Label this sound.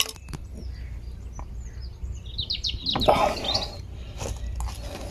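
bird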